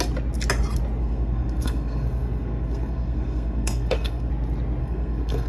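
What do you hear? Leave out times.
Eating sounds from a meal of spaghetti and pizza: a scattering of short clicks and taps, like cutlery or dishes, with chewing, over a steady low hum.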